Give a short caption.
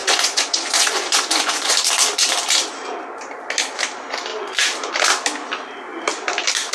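Plastic wrap crinkling and crackling in rapid, irregular bursts as it is handled, snipped with scissors and peeled off a bowl.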